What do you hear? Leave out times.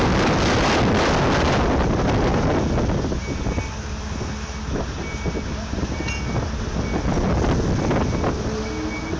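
Heavy wind buffeting on the microphone over the low rumble of a Komatsu PC8000 mining excavator.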